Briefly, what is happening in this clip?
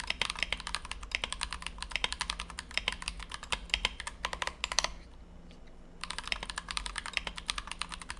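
Typing on a Tofu 60 mechanical keyboard with a brass plate, lubed and filmed Everglide Dark Jade tactile switches and PBT OEM keycaps.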